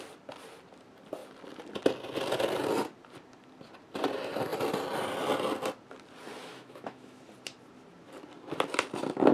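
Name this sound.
scissors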